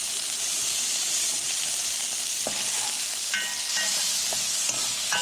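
Chopped okra, onion and tomato sizzling steadily in hot oil in a pot. A spoon stirs them, with a few light knocks and scrapes against the pot about halfway through and again near the end.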